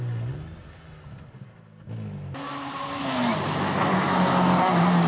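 Rally car engines at speed: a Peugeot 206 rally car's engine note drops as it comes off the throttle through a bend. About two and a half seconds in, a Peugeot 205 rally car approaches at high revs, its engine and tyre noise growing louder toward the end.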